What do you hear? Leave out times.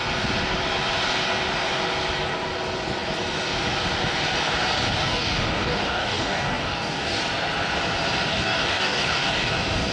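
Airbus A320-family airliner's jet engines running at taxi power as it rolls slowly along the runway.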